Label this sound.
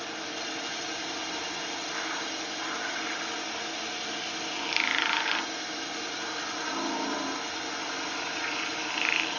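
wood lathe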